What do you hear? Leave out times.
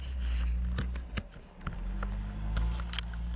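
Handling noise on a body-worn camera: a jacket sleeve brushing and scraping over it, giving scattered clicks and scrapes over a steady low rumble.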